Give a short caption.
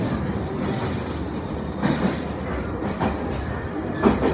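Train running sound heard from inside the passenger car: a steady rumble with irregular clacks of the wheels over rail joints.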